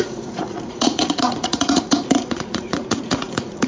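Foam beads being tipped and tapped out of a plastic bottle into a glass mason jar with a wooden stick: a run of quick, irregular clicks and taps, starting about a second in.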